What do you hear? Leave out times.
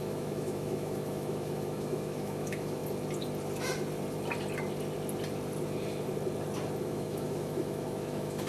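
Aquarium filter running: a steady motor hum under water splashing and bubbling at the surface from the filter's outflow, with a few sharper ticks scattered through.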